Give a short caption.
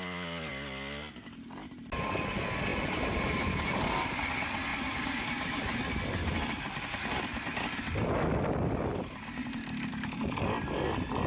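Small two-stroke moped engine revving up and down repeatedly as it is ridden over grass.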